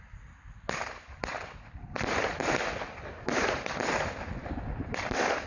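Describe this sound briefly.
A 16-shot, 20 mm consumer firework cake (Superior Fireworks 'Survivor') firing its shots one after another.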